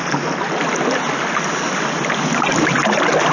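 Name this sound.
river water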